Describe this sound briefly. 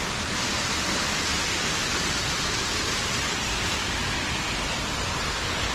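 The Menzenschwander waterfall on the Alb, water rushing steadily down through the rocky gorge in a dense, even noise.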